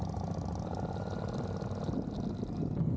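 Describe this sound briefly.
Royal Enfield 650 parallel-twin motorcycle engine running steadily at low revs.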